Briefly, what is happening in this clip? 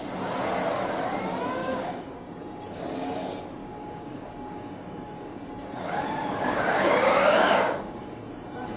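CyberKnife robotic arm's servo motors whirring in two main runs, each rising and falling in pitch, with a shorter one between, as the arm moves its nose to swap collimators at the Xchange collimator table.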